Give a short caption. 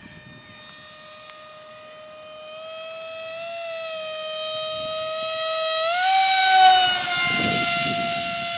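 Electric RC plane in flight: its 2212 2200kv brushless motor and 6x4 propeller give a steady high whine.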